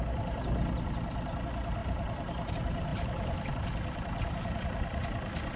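A boat motor running steadily with a fast, even pulse, with faint scattered ticks over it.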